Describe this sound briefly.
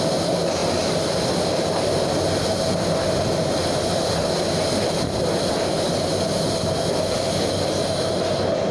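Passenger train running into a station, heard from inside the carriage: a steady rumble of wheels and carriage that eases as the train slows.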